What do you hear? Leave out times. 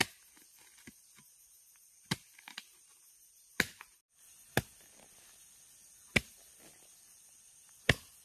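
A hoe chopping into dry, root-filled soil.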